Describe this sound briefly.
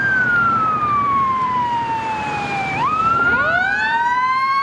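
Fire truck siren wailing: several rising wind-ups and falls.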